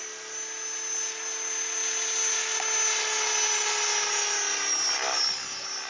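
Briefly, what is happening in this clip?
Align T-Rex 600 radio-controlled helicopter flying overhead.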